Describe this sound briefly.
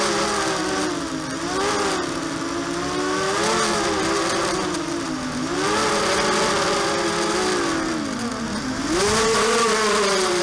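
The four brushless DYS BE1806 motors and propellers of a ZMR250 mini quadcopter whining, heard through the camera mounted on the quad.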